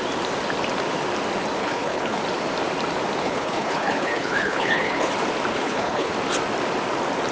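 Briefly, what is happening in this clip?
Steady rush of water as small waves lap at the lake edge.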